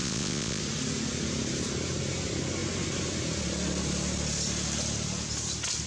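A motor engine running steadily with a low hum, and a brief sharp tick about five and a half seconds in.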